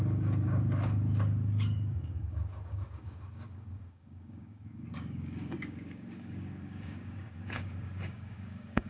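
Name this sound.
wood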